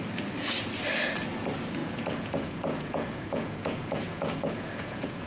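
Felt-tip marker tapping dots onto a sheet of paper: about fifteen short, light taps, roughly three a second, with a brief pause partway through.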